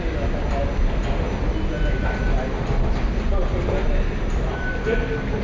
Taipei Nangang Exhibition Center Station - soundwalk
Train Ride, walking in the station, Binaural recordings, Sony PCM D50 + Soundman OKM II